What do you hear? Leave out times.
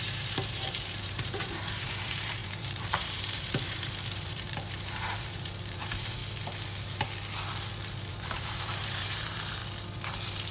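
Grated courgette and carrot egg galettes sizzling in a nonstick frying pan, with light clicks and scrapes of a plastic spatula as they are turned.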